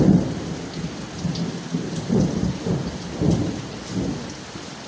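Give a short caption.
Steady rain falling.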